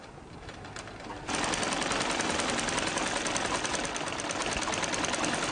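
A few faint clicks, then about a second and a half in a domestic sewing machine starts and runs fast, stitching a hem with a rapid, even rhythm of needle strokes.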